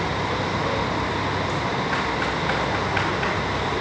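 Diesel engine of a Marcopolo intercity coach idling steadily, a constant low drone, with a few faint clicks in the middle.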